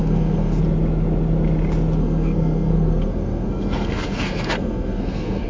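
Steady hum of a parked car idling, heard inside its cabin; a low steady tone in the hum drops out about three seconds in. A brief crackling rustle comes about four seconds in, while a burger is being bitten and chewed.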